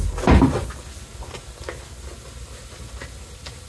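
Red vinyl upholstery sheet being handled over a foam-padded board: two short rustling bursts in the first half-second, the second louder, as the sheet is lifted and moved, then faint ticks of handling.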